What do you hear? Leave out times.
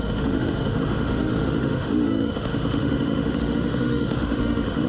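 KTM 300 two-stroke enduro dirt bike running steadily at a low riding speed, heard from on the bike.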